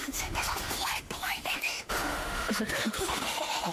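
Several people whispering and talking in hushed voices.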